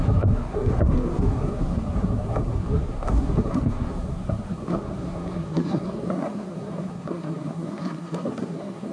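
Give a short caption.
Water splashing and sloshing at the side of a kayak as a freshly bled halibut is held and dipped over the side.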